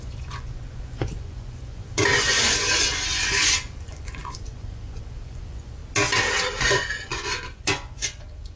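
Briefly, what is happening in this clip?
A metal utensil scraping and stirring around the bottom of a stainless steel pot of beef and gravy to get the last chunks of meat out.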